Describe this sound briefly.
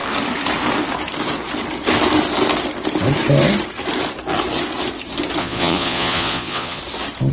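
Tissue-paper wrapping crinkling and rustling as gloved hands pull it off a plastic helmet, starting after a brief hush.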